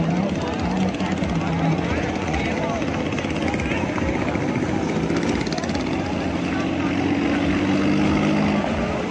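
Long-tail 'võ lãi' boat engine running at speed on the river, its note climbing in the last few seconds as the boat passes close, over background voices.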